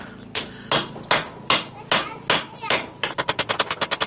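A mallet tapping the end of a large screwdriver: seven sharp taps about 0.4 s apart, then a faster run of lighter taps near the end. This is the tap-and-turn method, shocking the threads of tight screws so they turn out without the heads stripping.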